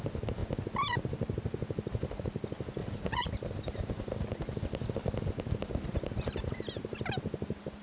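Footsteps and rustling on a dry straw-covered path, a steady fine crackle, broken by a few short, high, squeaky calls.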